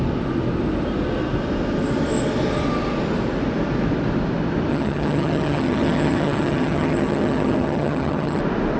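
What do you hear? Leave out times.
Steady road noise of a car driving in slow city traffic, heard from inside the cabin.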